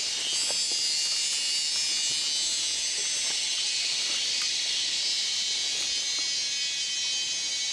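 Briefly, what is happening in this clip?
Dense, steady chorus of jungle insects, a high shimmering buzz from many callers at once.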